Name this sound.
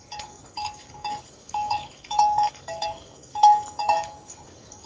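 livestock bell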